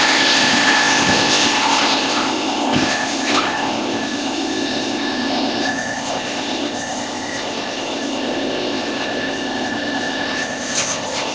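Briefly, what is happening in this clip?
A Henry canister vacuum cleaner runs steadily with a whining motor hum. Its bare metal wand, floor head removed, sucks small paper pieces off a carpet, and there are a few short clicks.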